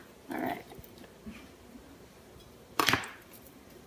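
Kitchen handling noises while an avocado is cut and peeled: a short soft sound about half a second in, then a single sharp knock about three seconds in, the loudest.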